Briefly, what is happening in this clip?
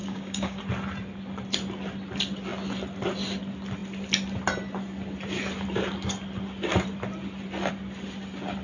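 Fingers mixing and scooping rice against a stainless steel plate.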